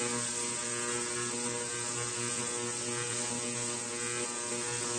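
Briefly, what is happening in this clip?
An electric machine running with a steady mains hum and a strong high hiss.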